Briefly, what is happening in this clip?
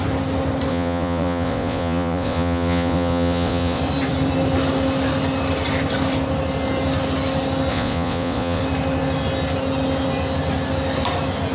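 Steel trowel scraping and spreading cement mortar along the top of a concrete block wall, with a few short knocks, over a steady machine hum.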